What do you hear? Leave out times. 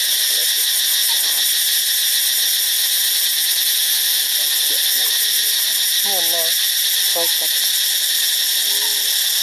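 Dense insect chorus, a steady high-pitched drone with a fast pulsing at the top. A few faint short wavering calls come through it.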